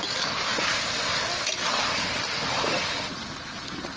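Meat curry sizzling as it is fried down in mustard oil in a steel pan, with a spatula scraping and knocking against the pan a few times. The sizzle drops off about three seconds in.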